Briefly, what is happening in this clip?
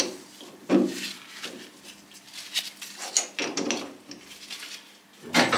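A series of scattered knocks and clacks while the Colchester 1800 manual lathe stands stopped.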